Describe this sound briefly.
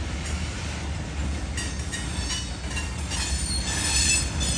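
Freight train cars rolling past, their wheels squealing in high, ringing tones that come and go in long spells over a steady low rumble.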